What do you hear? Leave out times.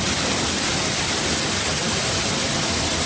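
Angelon optical bean color sorter running as it sorts red beans: a steady, even hiss with no breaks.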